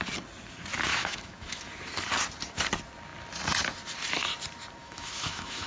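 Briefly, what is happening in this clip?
Glossy paper leaflets rustling and crinkling as they are handled, folded shut and laid down, in short irregular bursts.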